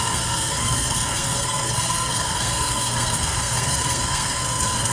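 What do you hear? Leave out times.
Red metal electric fan running steadily: an even motor hum with the rush of moving air.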